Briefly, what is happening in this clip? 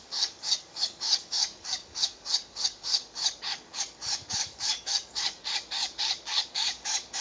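Green woodpecker nestlings begging from inside a tree-hole nest.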